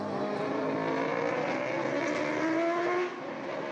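Off-screen racing motorcycle engine revving higher and higher as it accelerates, then falling off abruptly about three seconds in.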